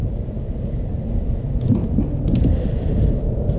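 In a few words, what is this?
rumble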